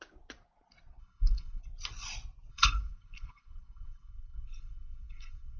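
A stack of 2022 Topps Series 1 baseball cards being flipped through quickly by hand. The cards slide and snap against each other in sharp clicks and short scrapes, the loudest about two and a half seconds in, over a low rumble.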